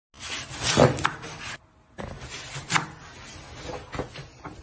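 A kitchen knife slicing watermelon on a wooden cutting board: a few sharp knocks and clatters as the blade hits the board, the loudest about a second in.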